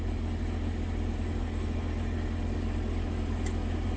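Vehicle engine running steadily at low speed, heard from inside the cab as a constant low drone.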